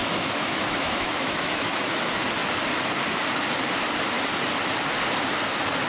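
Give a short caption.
Waterfalls and cascading streams: a steady rush of falling water.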